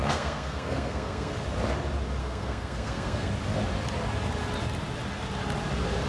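Steady low rumble of a crowded indoor car-show hall, with faint voices.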